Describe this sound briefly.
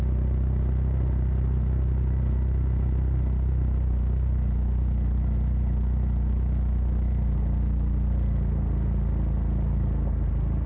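CF Moto side-by-side engine running steadily under way on a dirt road, with a low drone throughout.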